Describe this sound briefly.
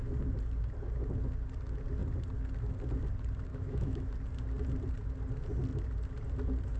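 Inside an Amtrak passenger train running at speed.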